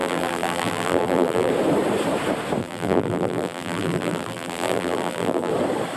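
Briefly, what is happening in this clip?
Water rushing and splashing around a rider sliding feet-first down a water slide flume, a steady loud rush with no pauses.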